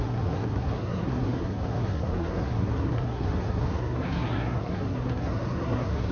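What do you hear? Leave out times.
Harley-Davidson Roadster's 1202 cc air-cooled V-twin running steadily at highway speed. It is heard as a constant low drone mixed with heavy wind noise on the camera microphone.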